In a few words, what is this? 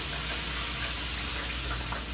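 frying oil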